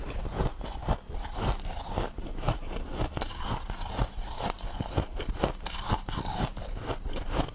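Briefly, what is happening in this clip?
Close-miked crackling and crunching of shaved ice as a wooden spoon scrapes and scoops through it in a plastic jug, a dense run of small crisp clicks throughout.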